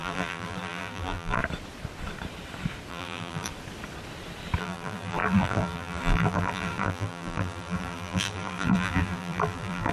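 A hiker's footsteps on river stones and a dirt trail, irregular crunches and knocks with handling bumps from the handheld camera; the loudest knocks come in the second half.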